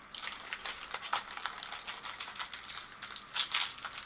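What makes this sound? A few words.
hardware bag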